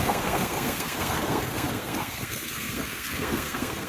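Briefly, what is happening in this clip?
Strong storm wind gusting with rain, blowing hard on the microphone.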